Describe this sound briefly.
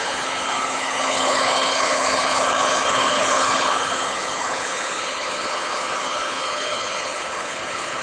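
Electric heat gun blowing steadily on its low fan setting at about 500 degrees, used to pop bubbles in freshly poured epoxy resin.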